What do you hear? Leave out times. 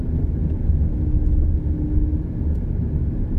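Steady in-cabin road and engine noise of a car driving at low city speed.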